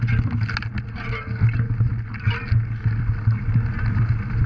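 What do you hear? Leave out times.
Bicycle riding fast over a forest trail: a constant low rumble of wind buffeting the camera microphone and tyres rolling over rough ground, with many small knocks and rattles from the bike.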